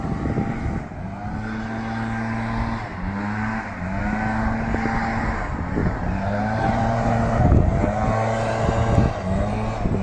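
Small petrol lawn-mower engine running steadily, its pitch dipping briefly about three and five and a half seconds in. Wind rumbles on the microphone throughout.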